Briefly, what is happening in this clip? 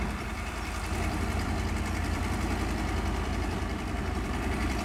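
Heavy diesel engines running.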